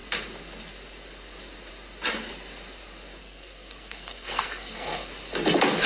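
Handling sounds on a work table: two short sharp taps, about a second and two seconds in, then a couple of seconds of rustling and knocking as the recording phone is picked up and moved.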